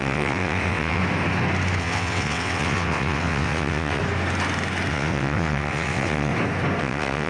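Track-laying machine running: a steady low engine hum under broad mechanical noise, with a few faint clicks.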